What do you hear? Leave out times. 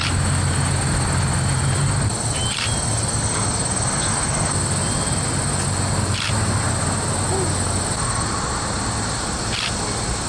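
A steady high-pitched insect chorus, crickets trilling outdoors.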